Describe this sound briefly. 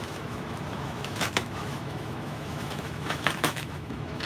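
Plastic-bagged comic books being handled: a string of short crinkles and clicks.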